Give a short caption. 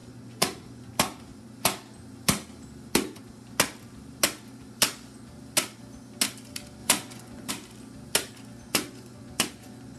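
Claw hammer striking plastic VHS cassette cases to crack them open, a series of sharp blows.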